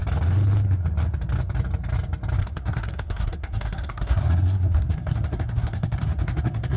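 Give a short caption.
Speedboat engine idling and pulling away at low speed.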